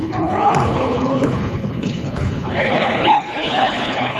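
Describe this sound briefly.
A basketball bouncing on a gym floor during a game, with a few sharp knocks, under players and spectators calling out in an echoing hall.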